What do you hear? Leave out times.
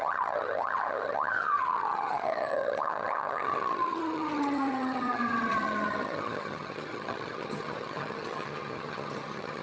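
Emergency vehicle siren on a rapid yelp.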